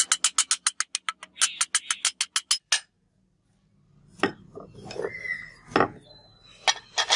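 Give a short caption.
Wooden grip block and brass guard pieces handled and fitted onto a steel sword tang on concrete: two short scrapes.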